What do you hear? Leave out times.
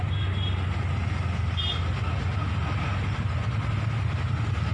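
Auto-rickshaw's small engine running steadily, heard from inside its open cabin.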